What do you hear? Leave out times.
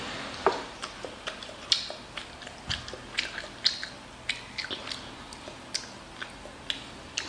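A child chewing a mouthful of fried rice, with irregular wet mouth clicks and smacks.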